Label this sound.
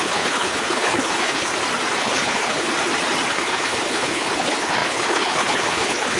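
running water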